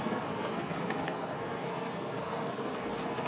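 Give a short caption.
Steady engine and road noise heard inside a semi-truck cab while cruising on the highway, with a constant hum running under it and a few light clicks.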